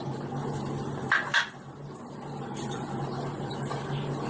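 A metal spatula knocking twice against a metal kadai about one and a half seconds in, over a steady low hum.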